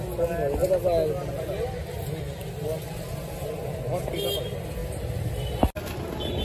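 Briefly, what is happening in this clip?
Street-side background din of indistinct voices and traffic.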